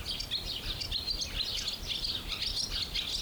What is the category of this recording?
Sound effects > Animals